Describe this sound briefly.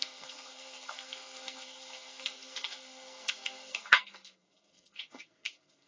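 Small paint roller rolled over a wall in short strokes of water-based emulsion paint, giving a sticky crackling rub that comes and goes with pauses between strokes.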